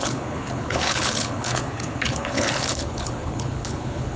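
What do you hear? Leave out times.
A hand squeezing and kneading a wet filling of minced chicken, egg, onion and breadcrumbs in a plastic bowl, making quiet, irregular squelching and crushing sounds.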